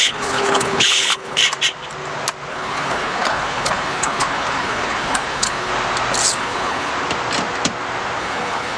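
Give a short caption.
Scattered short metallic clicks and clatters of a 10 mm socket wrench and hands working loose the taillight bolts inside a car's rear hatch, over a steady hiss.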